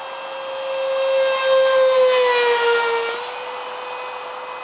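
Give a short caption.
The 64 mm electric ducted fan of a StarMax AMX V2 RC jet whining as the jet flies past overhead.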